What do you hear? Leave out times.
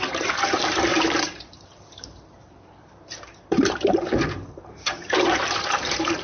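Runny calcium carbonate slurry sloshing and splashing in a metal pail as crucibles are dunked and swirled in it by hand, in repeated bursts.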